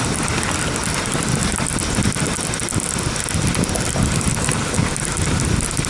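Wind rumbling on the microphone, with faint irregular ticking from a fishing reel being cranked to retrieve a spinnerbait.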